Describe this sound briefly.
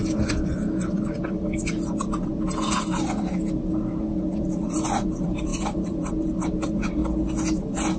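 Close-miked eating of crispy fried chicken: chewing and crunching heard as many small crisp clicks and crackles.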